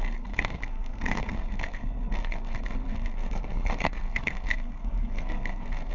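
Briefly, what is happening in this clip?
Steady wind rush on the microphone and tyres on a rough gravel road, with frequent rattles and clicks from a mountain bike descending at speed.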